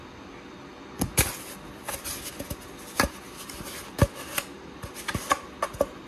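An empty cardboard toilet roll being clawed and bitten by a kitten: irregular sharp taps and crinkles, starting about half a second in.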